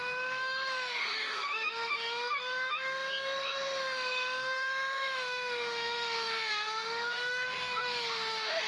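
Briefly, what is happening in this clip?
Handheld electric power tool cutting along a timber plank, its motor whining steadily, the pitch dipping and recovering again and again as it bites into the wood.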